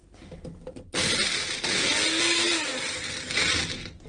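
Personal bullet-style blender's motor running for nearly three seconds, starting about a second in, chopping chilies in its cup. The motor pitch rises and then falls before it stops just before the end.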